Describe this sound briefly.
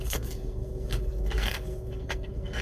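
Crunching of a crisp chip bitten and chewed close to the microphone.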